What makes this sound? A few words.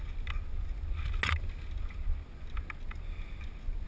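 mountain bike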